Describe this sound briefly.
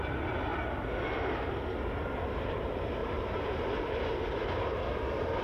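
Boeing 757's Rolls-Royce RB211 jet engines on final approach and landing flare, a steady jet noise as the airliner passes low and close.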